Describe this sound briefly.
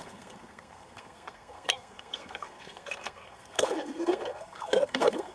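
Water splashing and sloshing in irregular bursts as a person wades through a shallow creek in waders and sweeps a long-handled pole through the water.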